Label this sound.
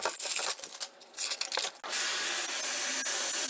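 hose spray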